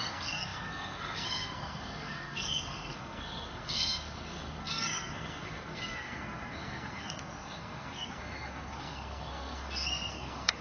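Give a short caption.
Small birds chirping in short, repeated high calls over steady background noise.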